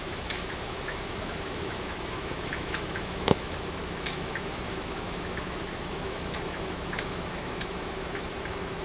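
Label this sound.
bamboo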